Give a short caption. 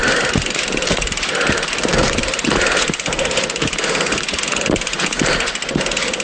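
Mountain bike being ridden over snowy ground: the chain and bike parts rattle, with irregular sharp clicks and knocks throughout.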